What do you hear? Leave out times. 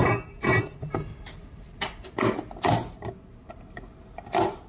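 Kitchen clatter: a run of sharp knocks and clunks in small clusters as cookware is handled and set down on the counter and sink.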